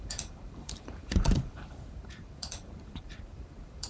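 A few scattered clicks of a computer mouse and keyboard, the loudest about one and a half seconds in.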